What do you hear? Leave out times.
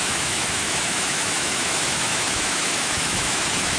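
Water pouring over a stepped weir, a steady, unbroken rushing with much hiss in the high range.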